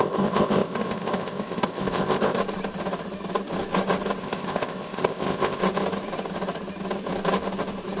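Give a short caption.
Voron 3D printer running a high-speed print at 350 mm/s with 150k acceleration: its stepper motors buzz and whine, changing pitch rapidly with constant quick direction changes of the toolhead, over a steady hum.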